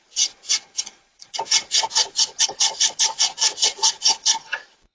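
Ratchet wrench clicking while the 10 mm bolts holding a drum-brake wheel cylinder are undone: a few scattered clicks, then a quick even run of about six clicks a second that stops abruptly near the end.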